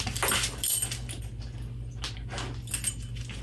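Dog's metal collar tags jingling as the dog moves, with two sharp clinks about a second apart near the start and a few faint ticks after.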